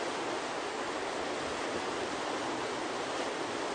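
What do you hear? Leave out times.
Whitewater rushing steadily through a river play hole, the breaking standing wave of fast current.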